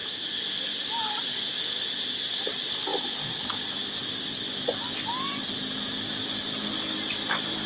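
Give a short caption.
Steady high-pitched insect drone from the surrounding forest.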